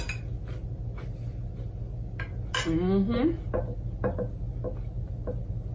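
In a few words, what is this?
cutlery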